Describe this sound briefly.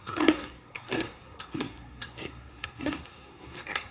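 Chunks of dry 'Black Hole' black clay being bitten and chewed with the mouth close to the microphone.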